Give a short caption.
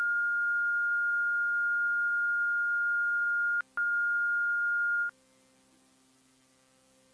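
Steady, high, single-pitch test tone sounding with television colour bars.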